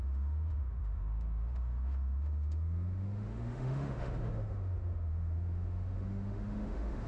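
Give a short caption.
Turbocharged Toyota 22R-E four-cylinder engine of a 1993 Toyota pickup, heard from inside the cab while driving. It runs at a steady low drone.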